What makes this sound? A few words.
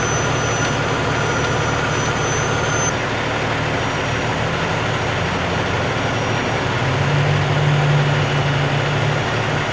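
fire engine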